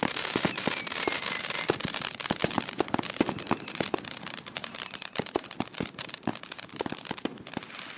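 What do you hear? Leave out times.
Dominator Air Aid firework fountain spraying sparks: dense crackling pops over a steady hiss.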